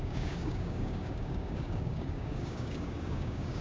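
Steady road and engine noise inside a moving car's cabin, a low, even rumble.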